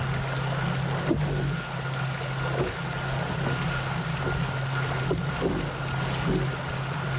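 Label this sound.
motor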